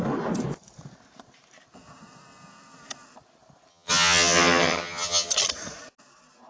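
Hunting gunfire: a sudden loud blast about three and a half seconds in, followed by several sharp cracks in quick succession. It opens with the tail of a loud, noisy rushing sound that cuts off under half a second in.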